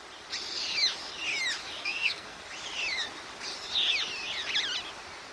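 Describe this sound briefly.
Small songbirds singing and chirping around the nest.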